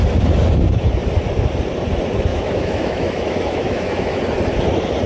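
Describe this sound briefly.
Steady rushing of river water where a fast white current pours into a pool.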